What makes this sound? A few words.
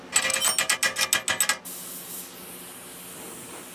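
gas torch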